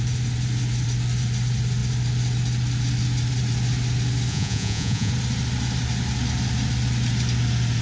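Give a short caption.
Farm diesel engine running steadily under load while a forage harvester chops corn silage.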